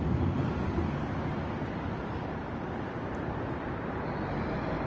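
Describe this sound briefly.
Steady rumble of city street traffic.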